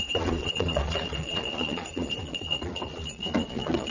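Nigerian dwarf goats' hooves knocking and clattering against wooden stall boards and a gate as they jump up, with a gate latch rattling. A steady high whine sits behind it.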